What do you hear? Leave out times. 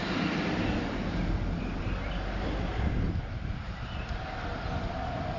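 A motor vehicle passing close by on the street.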